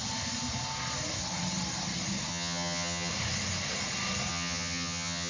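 UH-60 Black Hawk helicopter running on the ground: a steady, high turbine whine over a dense low rumble.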